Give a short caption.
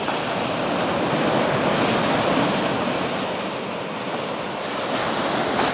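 Small ocean waves washing up a sandy beach and around rocks.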